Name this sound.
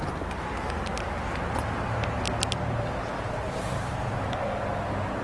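car engine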